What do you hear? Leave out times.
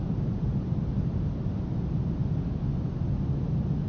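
Steady pink noise: an even, unbroken rushing hiss weighted to the low end, with no rhythm or change in level.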